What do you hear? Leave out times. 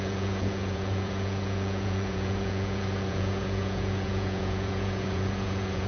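Steady hum of running bakery machinery, an electric motor drone holding a few constant tones, with a few soft knocks now and then.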